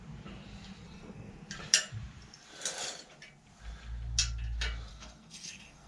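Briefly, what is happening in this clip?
Bicycle handlebar, its fittings and a hand wrench clinking and knocking metal on metal as the handlebar is unbolted and worked loose by hand.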